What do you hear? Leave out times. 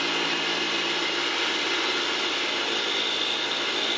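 Milling machine running, its slot drill cutting down the brass screw heads in a Hart-Parr tractor carburettor.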